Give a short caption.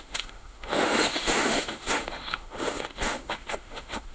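Close-miked eating sounds.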